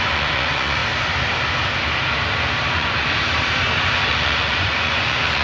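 Antonov An-124 freighter's four turbofan engines running on the runway just after landing: a steady, even jet noise with a faint low hum under it.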